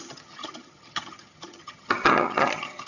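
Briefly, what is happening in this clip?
Small metal clinks, clicks and rattles of stainless steel hose clamps and a corrugated stainless steel flex pipe being handled and fitted onto a plastic bilge pump's outlet tubing, on a wooden workbench. The clicks come irregularly.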